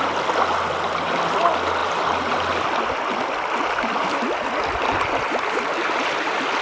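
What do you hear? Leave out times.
Steady rush of a stream's running water.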